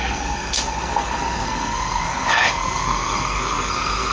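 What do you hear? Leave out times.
Drama soundtrack: a faint tone slowly rising in pitch.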